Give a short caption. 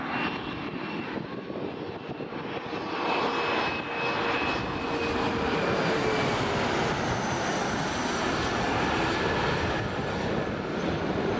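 Bombardier CRJ regional jet's twin rear-mounted turbofans on landing approach, flying low overhead.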